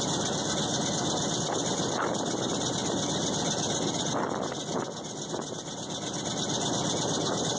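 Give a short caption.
3/4-ton Chevy pickup engines running steadily.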